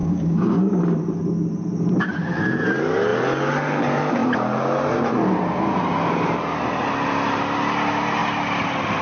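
Chevrolet Camaro engine revving hard while its rear tyres spin and squeal in a burnout, the engine pitch rising and falling as the throttle is worked. Later a pickup truck's engine and spinning tyres carry on the same burnout sound.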